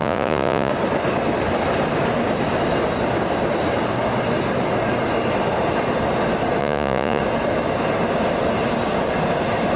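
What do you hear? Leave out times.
A train's railroad cars rolling past steadily on the track, a continuous, even noise with no letup.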